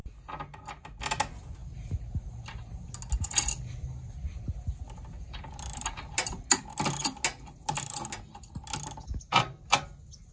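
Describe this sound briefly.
Ratchet wrench with a 13 mm socket clicking as it runs the seat's bolts into the swivel-seat base, mixed with metal clinks of bolts, lock washers and the seat rail being handled.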